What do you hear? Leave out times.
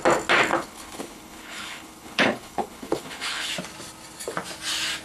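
Scattered light clicks and knocks of wooden hold-down clamps being loosened with a screwdriver and the carved wooden board being handled free of the CNC bed.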